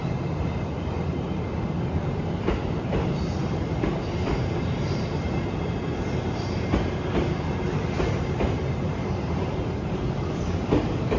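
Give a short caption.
E653 series electric train departing.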